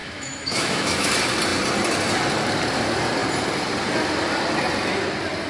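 Motorized bicycle engine running steadily, a loud even noise that starts suddenly about half a second in.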